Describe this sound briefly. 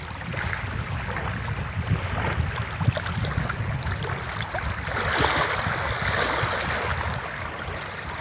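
Small freshwater waves lapping and washing onto a shallow muddy reservoir shore.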